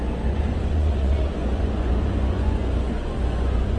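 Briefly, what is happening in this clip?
Steady low rumble of a cable car gondola running through its station, heard from inside the cabin.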